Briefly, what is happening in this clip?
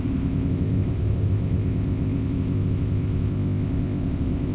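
Britten-Norman Islander's two piston engines and propellers droning steadily in cruise, heard inside the cockpit.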